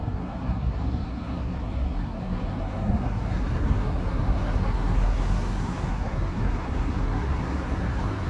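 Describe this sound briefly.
Road traffic.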